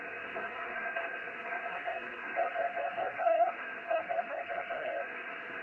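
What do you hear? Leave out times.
RS-44 (DOSAAF-85) satellite's CW beacon received on a radio: on-off keyed Morse code tones over steady receiver hiss.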